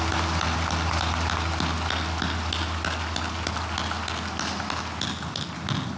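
Hands clapping close to a microphone, a steady beat of sharp claps about three a second, growing quieter toward the end, over a low steady hum.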